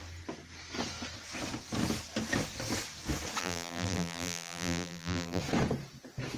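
Footsteps going down a carpeted staircase: a quick, uneven run of soft thumps.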